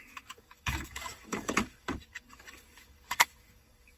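Plastic centre-console trim clicking and rattling as a piece is worked loose by hand, with a sharper click about three seconds in.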